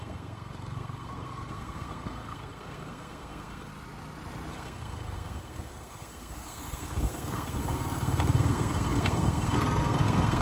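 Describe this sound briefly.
Motorcycle riding on the road, with a vehicle horn honking.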